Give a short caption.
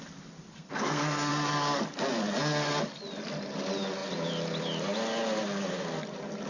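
Radio Ranger RC fishing boat's motor running in bursts, its pitch rising and falling as the throttle is worked, with short breaks between runs.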